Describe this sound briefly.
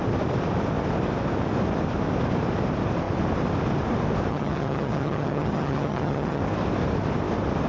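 Columbia 400 light aircraft in flight, heard through a camera mounted outside the airframe: a loud, steady, unchanging rush of airflow and engine noise.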